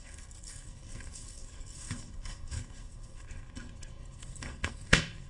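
Gloved hands patting and rubbing dry seasoning into raw beef short ribs on aluminum foil: soft irregular pats and foil crinkling, with one sharp click about five seconds in.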